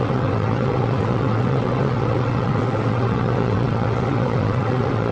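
Exhaust fan running steadily for solder fumes: an even rush of air with a constant low hum under it.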